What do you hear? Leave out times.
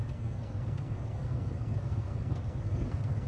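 Tarragon light aircraft's UL Power engine turning a DUC Cobra constant-speed propeller at high RPM during a ground test run, a steady engine-and-propeller drone.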